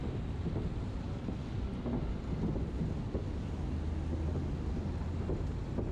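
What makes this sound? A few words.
car horn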